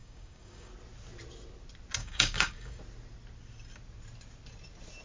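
A bench-top hand press with a seating die is worked by its lever to seat a bullet into a rifle cartridge case, giving a quick cluster of metallic clicks and clinks about two seconds in and a lighter click just after.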